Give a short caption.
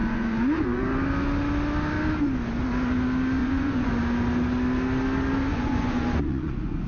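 Motorcycle engine running under way, its note climbing slowly.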